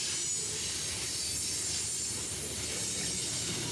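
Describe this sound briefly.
Covered hopper cars of a freight train rolling past: a steady rumble of steel wheels on rail.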